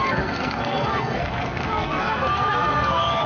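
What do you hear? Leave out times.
A crowd talking and cheering, many voices overlapping.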